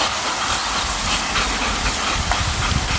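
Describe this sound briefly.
Dogs panting and whining softly as they sniff and circle each other.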